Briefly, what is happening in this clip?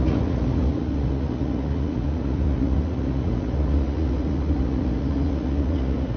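Airbus A320neo airliner taxiing at idle engine power.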